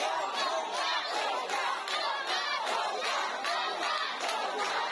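A large street crowd shouting at once, many voices overlapping in a loud, unbroken din.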